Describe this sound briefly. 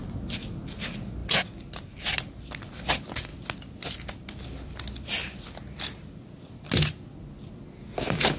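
Small plastic and metal spinning-top parts handled and clicked together by hand: irregular sharp clicks and snaps with light rattling, a few louder snaps standing out.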